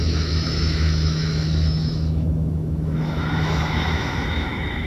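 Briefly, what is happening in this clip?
A woman's slow, faint breathing in a resting yoga pose: two long breaths.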